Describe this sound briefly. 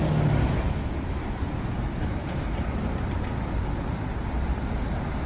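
Road traffic on a city street: cars going by with a steady noise.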